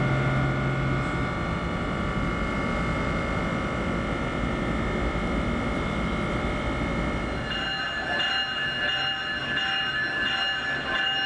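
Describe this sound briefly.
Amtrak ACS-64 electric locomotive moving slowly along a station track.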